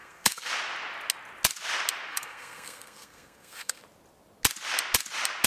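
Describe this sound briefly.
Semi-automatic 300 Blackout AR-style rifle (Noveske N4) firing 150-grain Fiocchi supersonic rounds through a Q Trash Panda titanium suppressor.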